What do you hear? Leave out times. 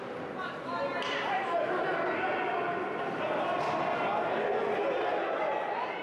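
Hockey game in an ice arena: many spectators talking and calling out, with sharp cracks of sticks on the puck and the puck hitting the boards, echoing in the rink.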